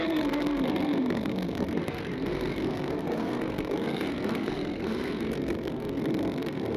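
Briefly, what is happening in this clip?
Sportbike engine revved hard and held at high revs.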